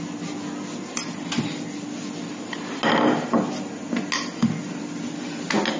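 Wooden rolling pin rolling out a ball of stiff dough on a granite countertop: scattered light knocks and clicks of the pin against the stone, the loudest about two and a half seconds in, over a faint steady hum.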